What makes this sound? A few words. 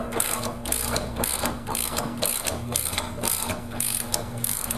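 ratchet wrench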